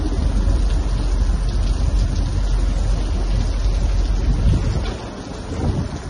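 Steady heavy rain falling, with a low rumble of wind on the microphone; the rumble eases a little near the end.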